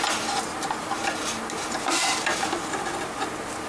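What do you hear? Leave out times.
An Akitio Thunder2 Quad drive enclosure's case being handled: scattered clicks, knocks and rattles in clusters as its front cover and latch are pressed and pried and the case is tipped over and set back down, while the cover will not come off.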